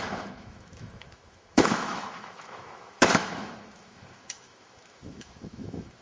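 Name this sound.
gunshot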